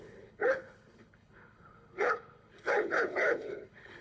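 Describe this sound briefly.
A dog barking over and over, in runs of quick barks separated by short pauses.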